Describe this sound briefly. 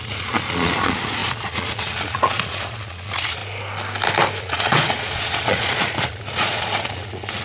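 Packaging being handled and pulled away from boxed toys.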